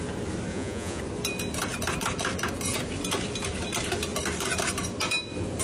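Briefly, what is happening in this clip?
A scraper rasping and clicking against a stainless steel flat-top griddle and its grease trough in quick bursts of strokes, with a brief metallic ring on some hits, over a steady low hum.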